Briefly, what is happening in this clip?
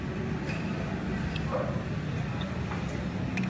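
Steady low background rumble, with a few light clicks scattered through it.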